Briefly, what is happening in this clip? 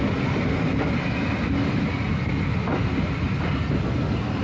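Train running along the track.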